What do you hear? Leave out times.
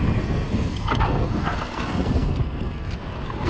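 Wind buffeting the microphone of a camera on a mountain bike riding down a dirt trail. Frequent short clicks and rattles come from the bike over bumps, under a steady rumble.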